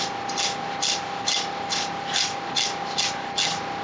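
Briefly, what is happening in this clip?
Honekiri knife chopping through the fine bones of a pike conger (hamo) fillet on a cutting board.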